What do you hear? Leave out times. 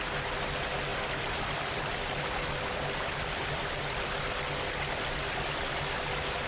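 Steady rain noise, the masking track of a subliminal audio, with a few faint steady low tones running under it.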